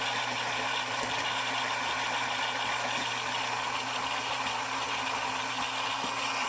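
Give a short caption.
Philips 3200 Series LatteGo espresso machine's built-in ceramic grinder grinding coffee beans for a single shot.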